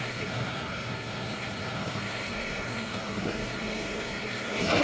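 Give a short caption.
Train running steadily.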